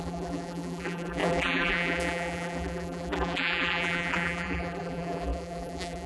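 Billiard shot in five-pins billiards: a cue strikes the ball, then a run of sharp clicks and knocks as the balls hit each other and the cushions and knock over the small pins in the centre of the table. The two loudest knocks, about a second and a half and three and a half seconds in, each fade over about a second.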